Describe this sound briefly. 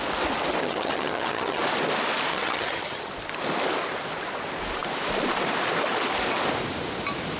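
Ocean surf breaking on a beach, the rush of the waves swelling and fading several times.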